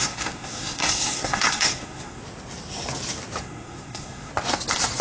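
Paper rustling and light handling noises as cards are slid in and out of pockets and a page of a handmade paper journal is turned, with the sharpest rustle about one and a half seconds in and another cluster near the end.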